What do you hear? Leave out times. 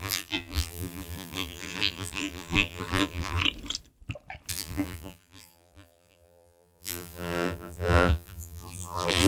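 Close-miked chewing of kimchi stew with tofu and ramen noodles.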